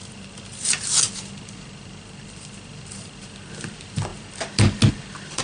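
Hands handling a red rubber cling stamp and clear acrylic stamp blocks while mounting the stamp: a soft rustle about half a second in, then a few light taps and two sharp clacks near the end.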